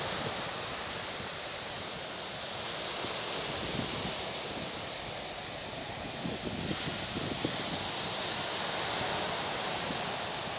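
Ocean surf washing up the beach, with wind buffeting the microphone in irregular gusts.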